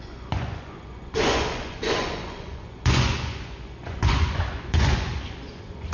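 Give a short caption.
Basketball bouncing on a hardwood gym floor.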